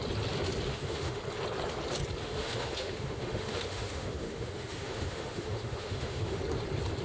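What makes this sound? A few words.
wind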